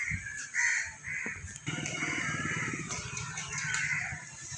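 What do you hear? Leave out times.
Crows cawing, a quick run of short calls.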